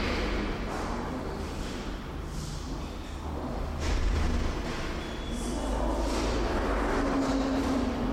berlin, sonnenallee: agentur für arbeit berlin süd - the city, the country & me: employment agency
stairwell of employment agency
the city, the country & me: august 31, 2010
Berlin, Germany, August 2010